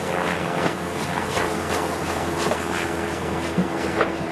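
Passenger carriages rolling past close by: a steady rumble of steel wheels on the rails with irregular clicks and knocks over the track, and a faint steady hum underneath.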